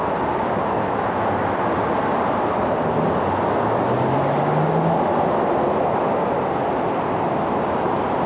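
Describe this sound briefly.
Steady road traffic noise.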